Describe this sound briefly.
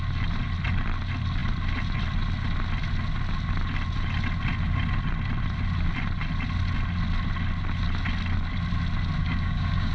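ATV engine running steadily at cruising speed on a gravel road.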